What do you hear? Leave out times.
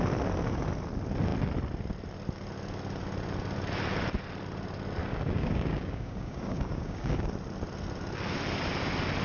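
Ultralight powered parachute's engine and pusher propeller running steadily in flight, mixed with wind rushing over the microphone.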